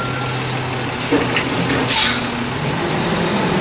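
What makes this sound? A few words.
garbage truck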